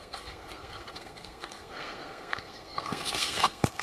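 A man breathing hard in noisy puffs, with rubbing and rustling against the camera microphone as he handles a freshly caught snake; a few sharp clicks near the end.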